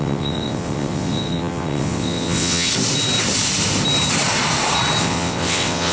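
Hospital patient monitor beeping: a short, high beep repeating evenly a little faster than once a second, about seven times, fading out shortly before the end, over a soft hiss.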